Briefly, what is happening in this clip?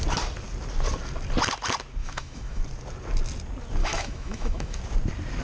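Airsoft rifles firing single semi-automatic shots.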